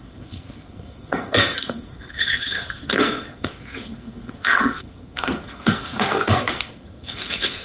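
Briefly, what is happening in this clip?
Glitter, sequins and confetti shaken and tipped out of small plastic cases onto slime in a glass tray.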